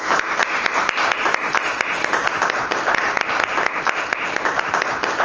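Audience applauding, a steady patter of many hands clapping at the end of a lecture.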